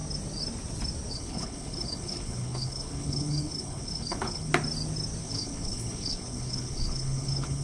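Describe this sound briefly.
Insects chirping steadily.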